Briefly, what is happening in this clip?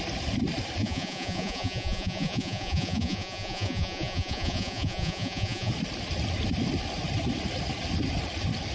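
Water flowing through a small sluice outlet, a steady rushing hiss with irregular soft low thumps throughout.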